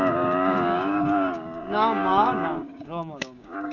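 Dromedary camels bellowing in long, wavering calls that rise and fall in pitch. One call trails off about one and a half seconds in, another follows around two seconds in, and a third begins near the end. A single sharp click comes a little after three seconds.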